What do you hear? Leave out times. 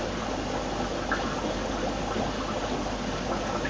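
Steady rush of aquarium water from filtration and aeration, with a low steady hum underneath.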